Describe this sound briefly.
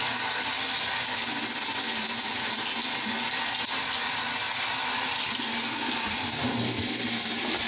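Bathroom tap left running into a sink, a steady rush of water.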